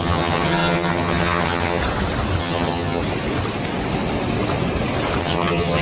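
Sea waves breaking and washing against granite shoreline boulders, a steady rushing noise that swells about half a second in.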